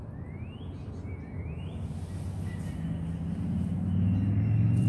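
Low rumble of a motor vehicle's engine that grows louder over the last two seconds as it draws nearer. Two short rising bird chirps sound in the first half.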